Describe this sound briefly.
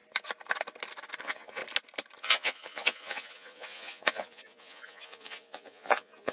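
Hands rummaging through a cardboard shipping box: plastic bubble wrap and packing paper crinkling and crackling, with knocks and scrapes of cardboard, in a dense, irregular run of sharp crackles.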